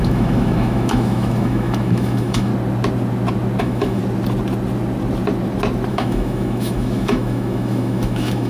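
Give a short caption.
Small screwdriver turning the screws of a laptop's plastic hard-drive bay cover.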